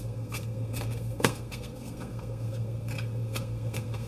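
A tarot deck being shuffled by hand: soft, irregular slaps and clicks of cards, the loudest about one and a half seconds in.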